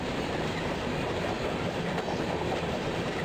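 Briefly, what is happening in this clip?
Freight train of covered hopper cars rolling steadily past at close range: the continuous noise of steel wheels running on the rails, without pause.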